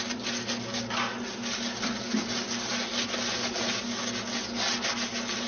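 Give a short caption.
Butter in its paper wrapper being rubbed over the crusts of freshly baked buns: soft, repeated rustling and scraping strokes of paper.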